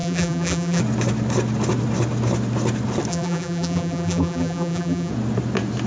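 Small T5 Torx screwdriver driving the screws back into a GPS unit's back cover: faint, irregular small clicks and scratches of the bit and screws on the plastic-and-metal case.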